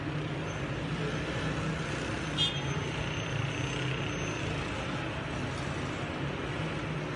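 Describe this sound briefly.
Steady street traffic noise.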